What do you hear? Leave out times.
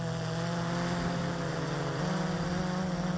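Blade 350QX quadcopter's four electric motors and propellers running with a steady pitched buzz, heard up close from a camera mounted on the airframe.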